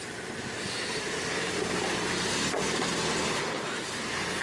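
Lifted pickup truck's engine running under load as it crawls over rock ledges, growing louder toward the middle, with a few sharp knocks about three seconds in as the tyres climb the rock.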